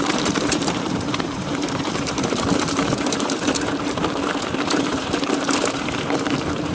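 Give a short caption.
Mountain bike being ridden at a steady pace: a steady tyre hum over a rushing noise.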